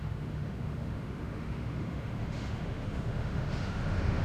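Steady low rumble of harbour background noise with a light hiss, growing a little louder near the end.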